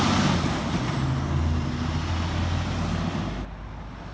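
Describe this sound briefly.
Heavy semi-trailer truck's diesel engine running as the truck approaches and passes close by.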